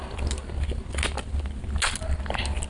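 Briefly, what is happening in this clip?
A person chewing jelly, with scattered sharp clicks and snaps from small plastic jelly cups being handled and peeled open.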